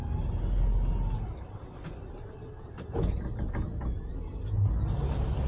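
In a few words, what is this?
outboard engine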